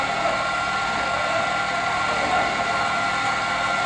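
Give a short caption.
Electric bar and pipe threading machine running, cutting a thread on a steel rod through its die head; the motor and gear drive give a steady, even whine.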